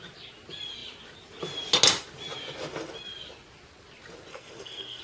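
Small metal parts of a motorcycle vacuum petcock being handled and set down on a workbench, with one sharp metal clink about one and a half seconds in. A bird chirps repeatedly in the background.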